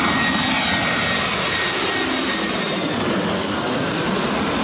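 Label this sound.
jet airliner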